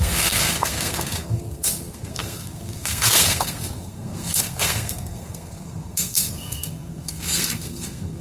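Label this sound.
snapping sticks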